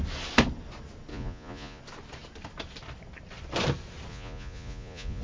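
Household objects being handled and moved about: two sharp knocks close together at the start, another knock about three and a half seconds in, and a short rustling scrape near the end.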